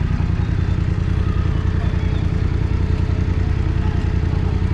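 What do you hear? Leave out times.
BMW F900R's parallel-twin engine and exhaust running steadily at low revs, a fast low throb with no revving. Faint crowd chatter sits under it.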